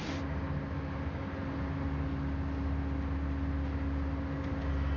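Water splashing for a moment, then a cut to a steady low machinery drone with a constant hum: a ship's crane running as the recovery basket is hoisted.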